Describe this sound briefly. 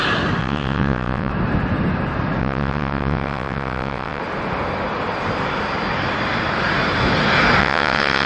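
An aircraft passing overhead.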